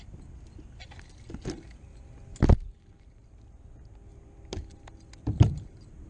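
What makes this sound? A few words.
fishing gear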